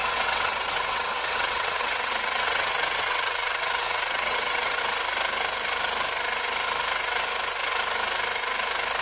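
Reciprocating saw with a Diablo Steel Demon blade cutting through black steel pipe: a steady, very noisy metal-on-metal sawing with a high whine running through it.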